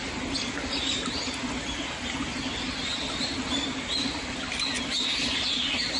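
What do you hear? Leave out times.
A shallow, rocky mountain stream trickling steadily, with small birds chirping in short, high calls throughout.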